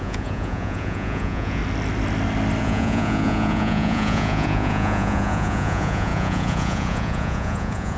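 Jet airliner engines running at taxi power, a steady hum with a hiss above it that swells to its loudest about three and a half seconds in and then slowly fades.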